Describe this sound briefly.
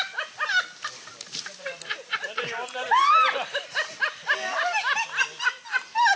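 Several women's voices chattering and laughing, the words unclear.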